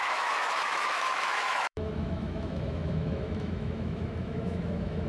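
Applause with some cheering after a spoken speech, cut off abruptly about one and a half seconds in. A steady low outdoor rumble follows.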